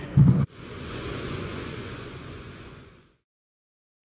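A short low thump, then a steady hiss-like background noise that fades out about three seconds in.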